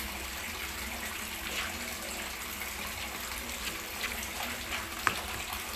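Silicone spatula stirring a thick mashed-tofu and egg mixture in a plastic bowl: soft scrapes with a few light clicks against the bowl, over a steady hiss.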